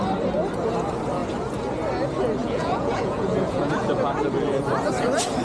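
Crowd chatter: many people talking at once, their voices overlapping into a steady babble with no single voice standing out.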